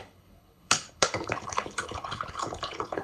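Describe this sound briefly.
A drinking glass knocked and clinked on a table.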